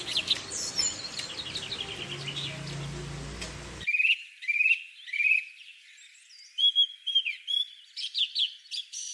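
Small birds chirping repeatedly in short calls over low room noise; a little over three and a half seconds in, the low background cuts out abruptly and only the chirping carries on.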